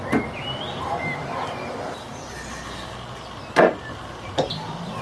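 A small wooden box with a drawer being handled: a few short wooden clicks and knocks, the loudest about three and a half seconds in as the drawer is pushed out from behind. Faint bird chirps in the background.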